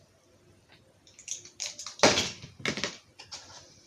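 Hard plastic toy helicopter parts being handled and fitted together: scattered clicks and rustles. The loudest sharp rattle comes about two seconds in, with another just under a second later.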